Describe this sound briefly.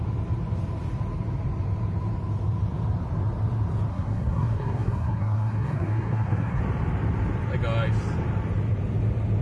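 Inside a moving car's cabin: steady low rumble of engine and road noise while driving along at a constant speed.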